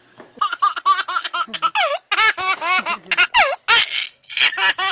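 A baby laughing hard in a long run of short, high-pitched bursts, starting about half a second in and going on with only brief pauses.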